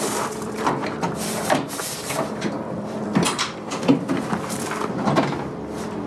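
Steel pickup tailgate on a 1987 Ford F-150 being unlatched and lowered: a run of knocks and clicks, with two sharp metal clunks about three and three and a half seconds in.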